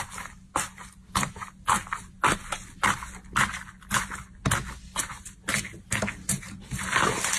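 Thick yellow slime being pressed and poked by hand, giving a crackling crunch with each press, a little under two presses a second. Near the end the presses run together into steady crackling.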